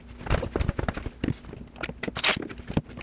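Irregular knocks, taps and short scrapes of a 2x4 wood cleat being pushed up into a ceiling opening and fitted against plywood subfloor, with a cordless driver handled overhead.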